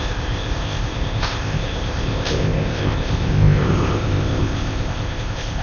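A vehicle engine idling with a steady low hum, and a single light click about two and a half seconds in.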